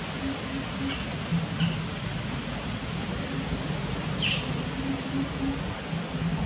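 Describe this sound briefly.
Short high chirps, about eight at irregular intervals, over a steady outdoor hiss.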